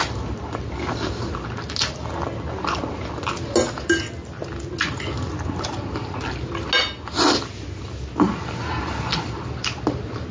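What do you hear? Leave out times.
Eating spaghetti at close range: a metal fork and spoon clicking and scraping against the plate, with chewing in between. The clicks come scattered and irregular.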